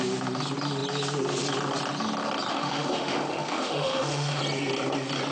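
Hand-cranked pasta machine being turned, its gears clicking steadily as a sheet of noodle dough is rolled through.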